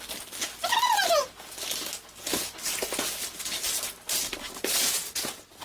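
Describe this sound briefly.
Paper and plastic packaging rustling and crinkling, with the odd rip, as a parcel is opened and unwrapped by hand.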